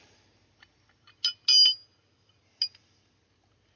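Steel tool parts clinking as a carrier bearing puller is fitted up: two quick ringing metal clinks about one and a half seconds in, the second one the loudest, then a lighter clink near three seconds.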